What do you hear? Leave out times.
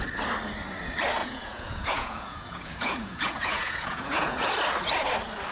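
Arrma Kraton EXB RC truck's brushless motor whining in short bursts of throttle, rising and falling in pitch, with its tyres scrubbing and its chassis knocking on the concrete ramps.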